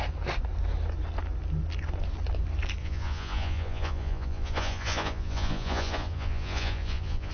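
Close-miked biting and chewing of a cream puff: many short crisp crackles and wet mouth clicks, over a steady low hum. Plastic gloves rustle as the pastry is handled.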